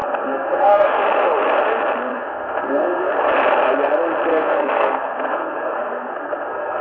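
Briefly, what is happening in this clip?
Weak shortwave AM broadcast on 4940 kHz from an ICOM IC-R75 communications receiver: a voice buried in heavy static and hiss, with thin, narrow-band audio.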